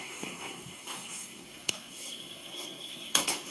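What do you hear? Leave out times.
Steel spoon clinking and scraping against a stainless-steel saucepan while milk tea is stirred on a gas stove.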